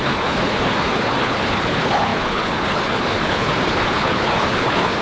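Steady rush of fast-flowing water, a constant even noise with no break.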